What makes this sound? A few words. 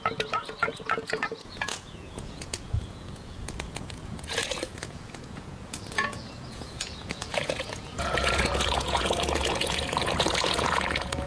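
spoon stirring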